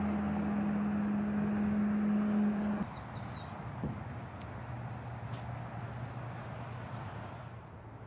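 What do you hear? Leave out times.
Outdoor ambience: small birds chirping in short, rapid series of high notes over a steady background rumble.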